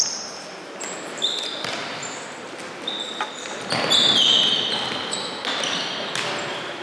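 Futsal play on a wooden sports-hall floor: players' trainers squeaking on the boards and the ball being kicked and struck, echoing in the hall. The busiest, loudest squeaking comes about four seconds in.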